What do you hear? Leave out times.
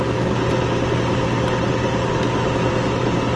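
Steady electric hum of the shop's hydraulic press pump motor running, even and unchanging.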